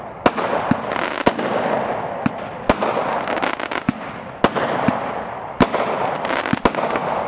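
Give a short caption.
AFW Red Sky 36-shot 200-gram consumer firework cake firing in rapid succession.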